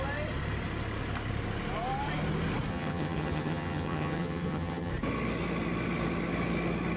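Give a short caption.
A crash fire rescue truck's diesel engine idling steadily.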